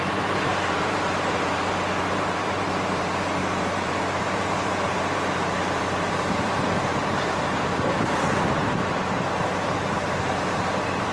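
Steady outdoor road-traffic and railway rumble with a low, even hum underneath, and a brief louder passing sound a little after eight seconds in.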